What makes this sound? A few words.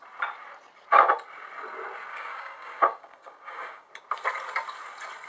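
water tap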